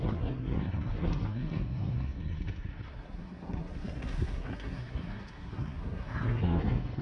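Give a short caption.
Mountain bike descending a dirt forest trail, heard through a helmet camera's microphone: wind buffeting the microphone and the tyres and frame rumbling and rattling over the ground.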